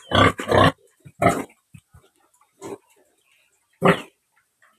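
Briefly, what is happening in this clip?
Pigs grunting in short separate calls.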